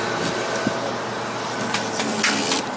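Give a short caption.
Forklift running steadily with a droning hum, broken by a few sharp metallic clanks.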